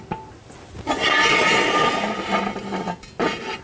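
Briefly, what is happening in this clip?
Steel jack stands and a floor jack clanking and scraping on concrete as the stands are set under a raised car. There are several ringing metal clanks.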